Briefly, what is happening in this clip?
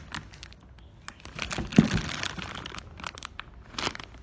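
Clear plastic parts bag crinkling and rustling as it is handled and turned over, with a few louder bumps along the way.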